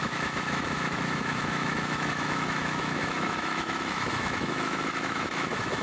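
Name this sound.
motorcycle engine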